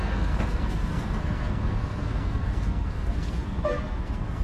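Steady low rumble of street traffic, with a brief vehicle horn toot about four seconds in.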